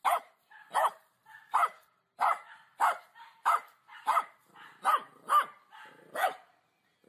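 A small dog barking over and over, about eleven short barks roughly two-thirds of a second apart, stopping near the end.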